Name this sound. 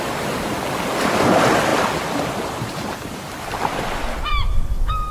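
bird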